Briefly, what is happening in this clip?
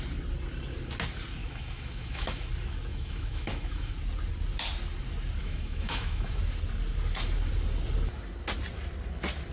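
Long-handled hoe chopping into dry, clumpy soil.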